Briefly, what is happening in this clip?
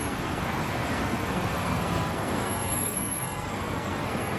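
Steady road traffic noise of cars and vans driving past on a busy city street, an even rumble with no sharp events.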